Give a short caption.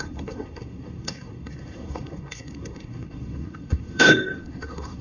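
Close-miked chewing of wet chalk: soft crunching and many small mouth clicks.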